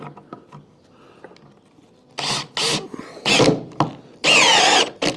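Cordless drill working into a ceiling rafter in several short bursts, starting about two seconds in. The longest and loudest burst comes in the later part, its motor pitch rising and falling.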